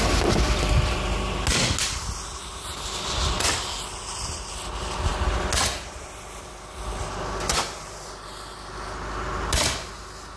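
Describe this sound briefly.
A Roman candle firing.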